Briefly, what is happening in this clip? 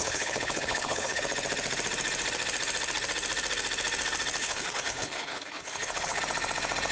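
Electric jackhammer chipping and breaking up asphalt paving in a fast, steady hammering.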